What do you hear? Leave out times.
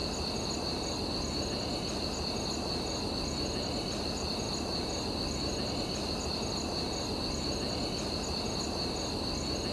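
Crickets chirping steadily in a night ambience: a constant high trill with evenly repeating pulses over a faint hiss.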